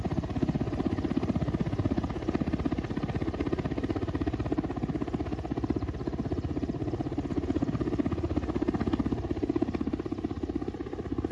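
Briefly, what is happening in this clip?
Military helicopter rotors and turbines running loudly and steadily, with a rapid chop.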